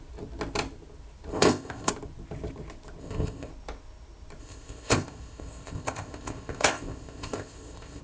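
Irregular clicks and taps of a small screwdriver working a screw terminal on a circuit board while the ground wire is fastened into it, with light handling of the wire.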